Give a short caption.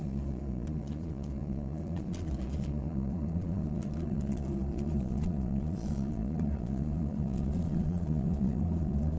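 Steady low cabin rumble of an Airbus A319 taxiing, its engines at low power, with a hum that slowly grows louder.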